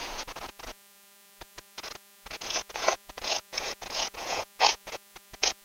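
Scissors snipping through paper in a series of short, faint cuts, with a pause of about a second and a half after the first second.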